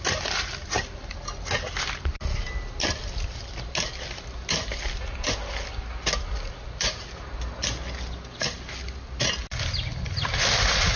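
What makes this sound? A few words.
hoe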